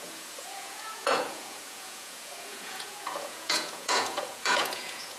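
Plastic spatula stirring and tossing macaroni in a non-stick pan over a faint sizzle, with sharp knocks of the spatula against the pan once about a second in and three times in quick succession later on.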